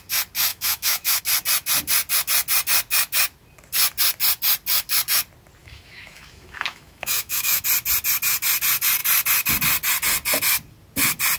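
Aerosol spray-paint can hissing as paint is sprayed, the hiss chopped into rapid pulses about six or seven a second. It comes in runs of a few seconds with short breaks between them.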